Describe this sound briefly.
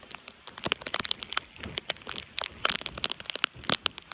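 Rain, heard as a hiss full of many sharp, irregular taps and crackles.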